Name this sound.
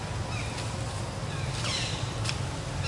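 animal call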